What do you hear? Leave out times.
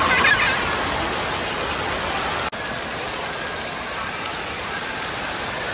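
Steady hiss and patter of water spraying and splashing from splash-pad fountains and a spray wheel.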